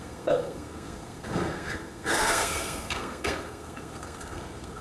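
A man breathing loudly and sighing in impatience: several short breaths, the longest and loudest a little over two seconds in.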